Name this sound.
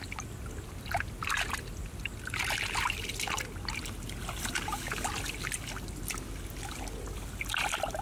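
water splashing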